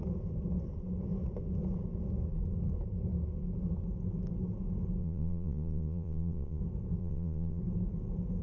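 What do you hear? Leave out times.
Steady wind rumble and road noise on the microphone of a camera mounted on a moving bicycle, riding a wet road.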